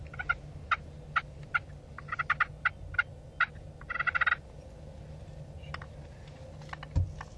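Eastern wild turkeys calling: a string of short, sharp calls, then a tom's rapid rattling gobble about three and a half seconds in. A few more sharp calls and a dull low thump follow near the end.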